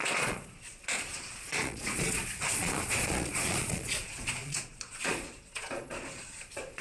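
Irregular knocks and clattering, with faint voices in between.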